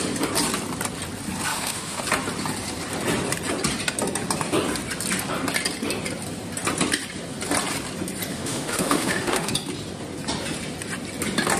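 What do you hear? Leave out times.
Scallops being shucked by hand over a stainless-steel table: a knife scraping and prying at the shells, and shells clinking against the steel in a quick, irregular run of clicks and scrapes.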